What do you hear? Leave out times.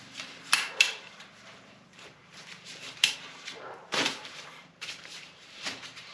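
A Cliq compact folding camping chair being unfolded by hand: its metal legs and frame joints snap and click into place at irregular moments, with the fabric seat rustling between the clicks.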